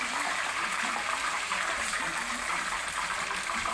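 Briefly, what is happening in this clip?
Pork knuckle deep-frying in a pan of oil: a steady sizzle of bubbling, spattering oil.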